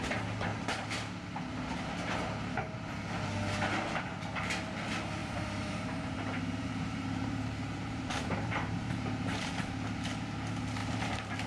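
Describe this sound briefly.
Hydraulic excavator's diesel engine running steadily under load while its bucket pulls at a building's corrugated metal roof.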